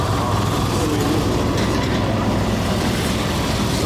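Steady low engine hum of a vehicle running, with faint voices in the background.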